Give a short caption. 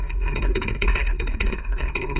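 Boat motor running at low speed while the boat manoeuvres in to a dock.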